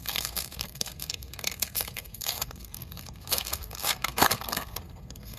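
Foil wrapper of a retail baseball card pack being torn open and crinkled by hand: a run of crackling and tearing, with a few louder crackles in the second half.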